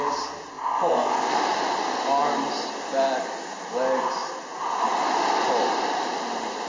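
Air rowing machine's fan flywheel whooshing, swelling with each drive stroke: two strokes about four seconds apart.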